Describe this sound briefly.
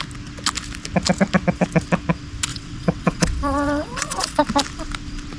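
Backyard hens clucking while they feed.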